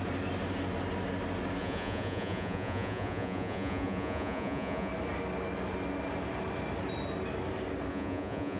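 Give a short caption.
Pacific National's XR and BL class diesel-electric locomotives hauling a loaded grain train under power, their engines running with a deep steady drone and a thin whine, along with the hopper wagons rolling over the rails.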